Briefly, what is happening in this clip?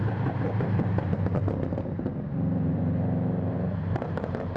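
Car engines running loud close by as cars drive past.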